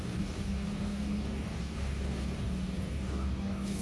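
Steady low mechanical rumble with a constant hum running under it, and a brief faint click about three and a half seconds in.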